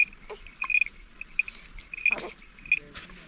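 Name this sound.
animal bells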